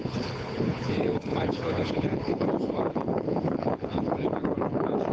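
Boat engine running steadily, with wind buffeting the microphone.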